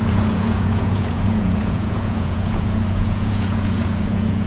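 A steady low motor hum, an unchanging drone with a hiss over it, which cuts off suddenly just after the end.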